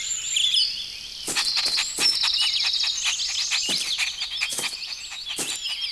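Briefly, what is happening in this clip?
Ambient birdsong: several birds chirping and trilling with many short, high, overlapping calls, kept quiet in the background.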